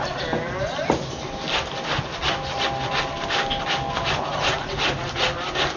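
Wet, soapy laundry being scrubbed by hand against a plastic washboard in a washbasin: rhythmic rubbing strokes, about three a second.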